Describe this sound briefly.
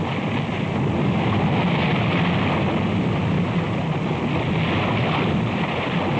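Heavy surf breaking and churning over a rocky shore.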